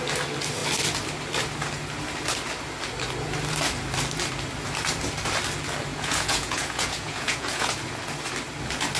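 Plastic sanitation-card sachets crinkling and clicking as they are handled and counted one by one on a table, in irregular short crackles and taps. A low steady hum runs underneath.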